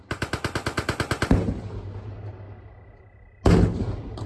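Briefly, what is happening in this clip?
Machine-gun fire in long bursts.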